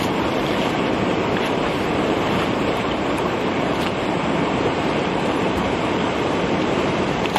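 Steady rushing of moving river water close to the microphone, with a few faint clicks.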